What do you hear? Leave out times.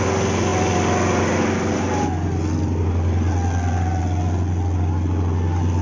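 Diesel tractor engine labouring under heavy load while dragging a harrow through ploughed soil: a loud, steady low drone.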